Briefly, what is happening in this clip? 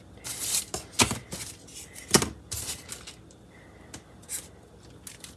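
Parchment paper crinkling and rustling while salt dough is cut out and the leftover dough is peeled away from around the cut-outs: a run of short, sharp crackles.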